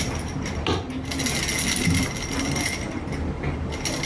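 A small baby-toy rattle being shaken, clinking, with one sharp clack about a second in.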